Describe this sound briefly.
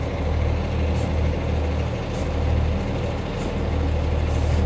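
A Class 144 Pacer diesel multiple unit running slowly past, its underfloor diesel engines giving a steady low drone.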